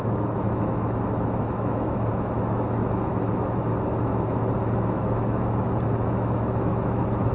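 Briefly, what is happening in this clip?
RV campervan driving at a steady cruising speed: continuous engine drone with a low steady hum, mixed with tyre and road noise.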